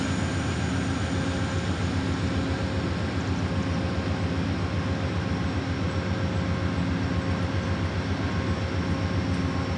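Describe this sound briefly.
Amtrak passenger cars rolling past on the track: a steady rumble of wheels on rail.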